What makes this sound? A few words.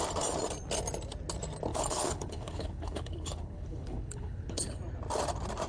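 wrenches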